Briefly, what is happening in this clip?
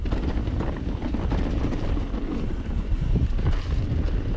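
Mountain bike descending a muddy trail at speed: tyres running over the dirt and the bike rattling over bumps in many sharp knocks, under steady wind noise on the microphone.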